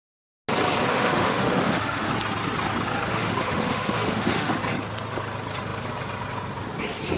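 Deutz tractor's diesel engine running steadily as the tractor drives, heard from the driver's seat. The sound starts about half a second in.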